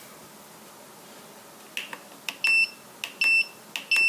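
Turnigy 9X radio transmitter beeping as its menu buttons are pressed: after about two seconds of quiet, a button click, then two short high-pitched beeps about 0.7 s apart, each with a click, and a third beginning at the very end.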